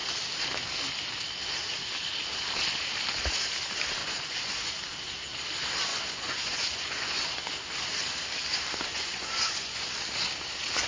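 Jute plants rustling and swishing against legs and the camera as people wade on foot through a dense jute field, with scattered brushing clicks. Underneath is a steady high-pitched hiss, and about halfway a fast, even high ticking comes in.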